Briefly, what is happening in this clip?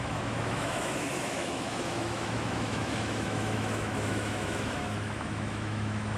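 Airbus A320 corporate jet's CFM56 engines running on final approach to land: a steady jet rumble with a faint high whine, mixed with road traffic passing close by.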